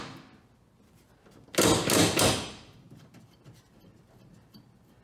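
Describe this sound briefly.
Cordless impact driver driving bolts in four short bursts of rapid hammering, with pauses between them.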